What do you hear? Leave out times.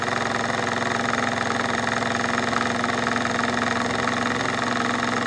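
Jensen 25G model steam engine running steadily under steam, with a fast, even run of exhaust beats and the whir of the belt-driven dynamo it powers to light a small bulb. The pitch shifts slightly a couple of times.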